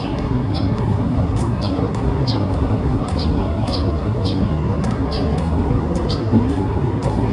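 Steady low rumble of outdoor city-park ambience, with short high ticks repeating about twice a second.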